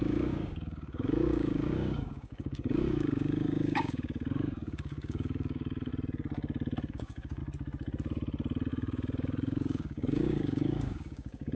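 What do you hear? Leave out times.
Dirt bike engine at low trail speed.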